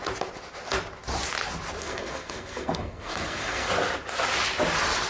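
Silver-backed foam tape (Gapotape) being rubbed and pressed along the edge of a foil-faced PIR insulation board: soft uneven rustling and rubbing, with a few light clicks near the start.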